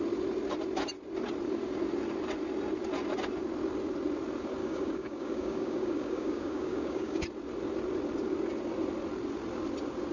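Steady machine drone from the forging setup running continuously, with a few sharp metal clanks.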